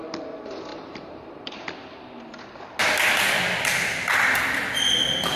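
Badminton racket striking a shuttlecock on a serve, a sharp crack about four seconds in, among lighter taps and footsteps on the court. About four and a half seconds in comes a short high-pitched shoe squeak on the court floor.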